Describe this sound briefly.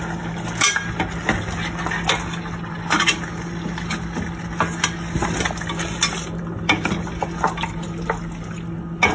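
Shell-on seafood tossed with a wooden fork and spoon in a stainless steel pot.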